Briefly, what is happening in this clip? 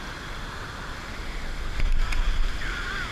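Rushing water of a small rocky cascade, a steady hiss.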